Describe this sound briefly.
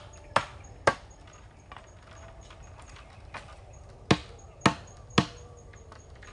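Chopping wood with a hand tool.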